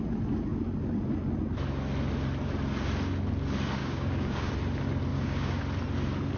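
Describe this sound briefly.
2020 Sea-Doo Fish Pro jet ski's three-cylinder four-stroke engine running under way.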